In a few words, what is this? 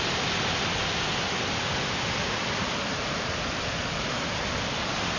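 rapids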